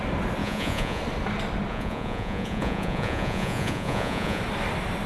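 Car assembly hall ambience: a steady machinery hum with scattered clanks and clicks from tools and parts.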